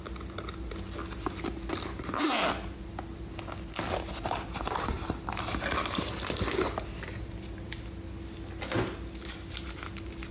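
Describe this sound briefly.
Thin plastic zip-lock bag crinkling and rustling as hands work it open.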